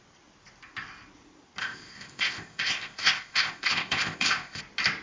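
Threaded locking knob on a metal mitre-saw-stand bracket being turned by hand, its screw scraping in short rhythmic strokes, about three a second, after a couple of light clicks.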